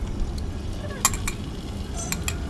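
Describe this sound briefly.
Raw chicken pieces being handled in a steel bowl and dropped into a clay cooking pot.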